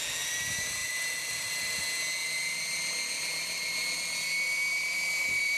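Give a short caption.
Radio-controlled model helicopter spooling up.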